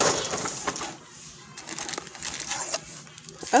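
Booster packs being pulled out of a cardboard Elite Trainer Box: foil wrappers and cardboard scraping and rustling in several short bursts.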